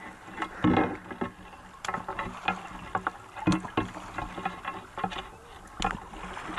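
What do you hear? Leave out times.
Lake water splashing and sloshing close by in irregular bursts.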